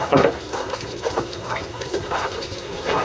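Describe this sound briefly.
Footsteps on gravel and a few scattered knocks.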